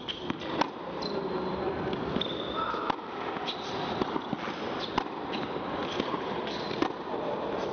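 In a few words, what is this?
tennis ball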